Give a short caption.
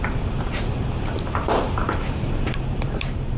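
Pembroke Welsh Corgi puppy working a wooden treat puzzle with nose and tongue.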